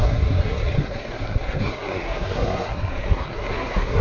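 Motorcycle engine running under way at a fairly steady pitch, with wind rumbling on the microphone.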